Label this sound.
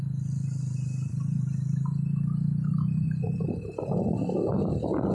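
car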